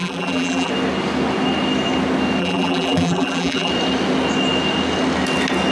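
A football kicked off the turf: a sharp smack a little past halfway through, with a few lighter knocks around it, over a steady machine hum with a constant high whine.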